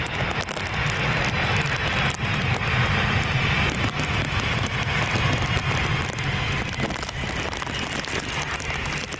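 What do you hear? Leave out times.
Jet engine noise from a Boeing 747 arriving to land.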